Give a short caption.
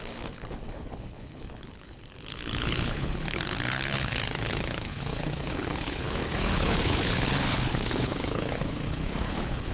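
Dirt bike engine under way, heard from the rider's helmet, with the throttle opening and closing as it rides an offroad trail.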